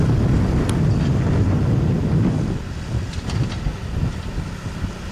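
Claas Celtis tractor engine running close by, with wind buffeting the microphone; the engine note eases off about three seconds in, and a few faint clinks follow.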